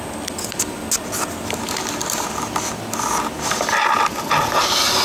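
Scattered plastic clicks and scraping, thickening into a rustling stretch about three to four and a half seconds in: hands handling the LEGO brick locomotive model.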